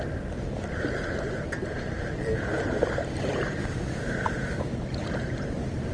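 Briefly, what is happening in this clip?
Steady rush of shallow river water around a wader's legs, with faint, intermittent whirring from a spinning reel being cranked while fighting a hooked steelhead.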